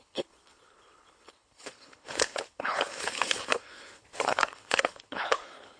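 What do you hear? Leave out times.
Bursts of rustling and crackling as a backpack is handled and packed on a groundsheet over dry leaves.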